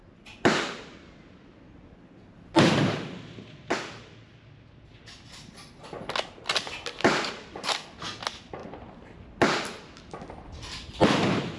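Five loud rifle shots, each with a short ringing echo. One of them is a WW2 Mauser bolt-action rifle. In the middle stretch comes a run of metallic clicks and clacks as the Mauser's bolt is worked and the spent brass case drops onto the bench.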